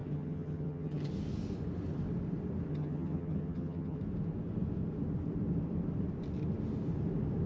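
Steady low rumble of a car driving along a paved road, with engine and tyre noise heard inside the cabin.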